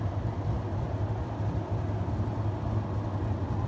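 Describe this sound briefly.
Drag-racing S-10 pickup engines in a string of edited clips. First one accelerates hard.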